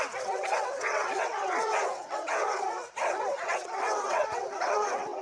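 A pack of bear hounds barking and bawling together in a dense, unbroken chorus of overlapping voices, baying a bear at the tree.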